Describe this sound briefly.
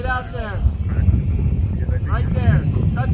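Baseball players calling out across the field, with no clear words, over a steady low wind rumble on the microphone.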